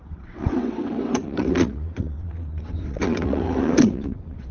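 A wooden slide-out drawer with a sheet-metal top rolling along its metal drawer slides twice, each a rough sliding run of about a second and a half ending in sharp clacks, the last clack the loudest.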